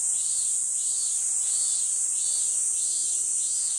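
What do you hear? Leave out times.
Insects chirring.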